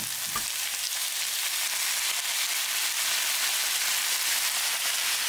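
Stir-fry of meat and vegetables sizzling in a hot frying pan on a gas camp stove, the hiss growing louder as bourbon is poured from a can into the pan.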